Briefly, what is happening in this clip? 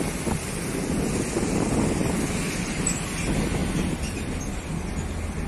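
Traffic climbing an uphill road: a container truck and motorcycles running past close by.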